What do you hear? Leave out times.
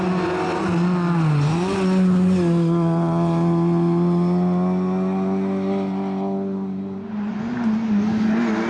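Lada 2107 rally car's four-cylinder engine running hard at high revs, mostly steady in pitch, with several brief dips where the revs drop and climb again. The sound breaks off and resumes sharply a few times.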